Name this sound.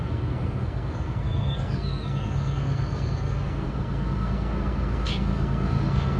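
vehicle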